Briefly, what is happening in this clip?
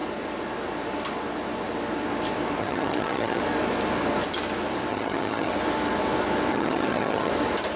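Hand tools clicking and scraping against the plastic casing of a laptop's screen lid during disassembly: scattered light clicks and a few short scrapes, over a steady low background hum.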